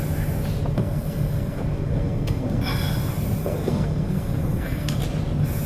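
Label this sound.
breathing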